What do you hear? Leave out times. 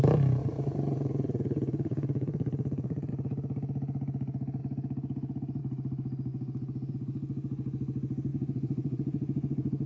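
Kawasaki Z125 Pro's 125 cc single-cylinder engine idling steadily through an aftermarket Yomishura stainless slip-on exhaust.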